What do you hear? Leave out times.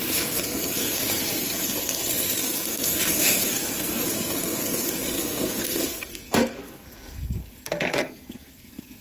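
Rib-eye steaks sizzling on a propane grill's grate over open flame.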